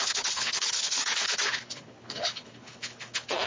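A fast run of clicks, rattles and knocks as metal bar clamps are released and pulled off a plywood cabinet. The clatter stops about one and a half seconds in, leaving a few scattered knocks.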